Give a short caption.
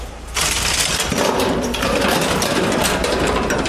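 Scrap being handled and loaded: a continuous run of knocks, clatter and scraping.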